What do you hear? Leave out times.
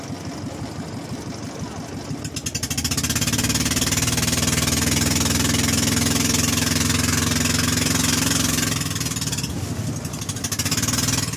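Small fishing boat's engine running steadily while under way.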